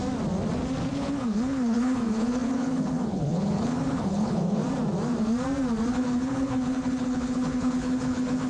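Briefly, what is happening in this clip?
7-inch FPV quadcopter's Emax ECO 1700kv motors and propellers whining, heard from the GoPro mounted on the quad.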